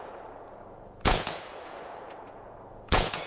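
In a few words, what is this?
rifle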